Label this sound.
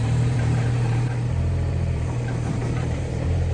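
excavator engine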